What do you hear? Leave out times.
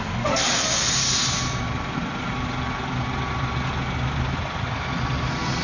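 CNG rear-loader garbage truck running with a steady low engine hum.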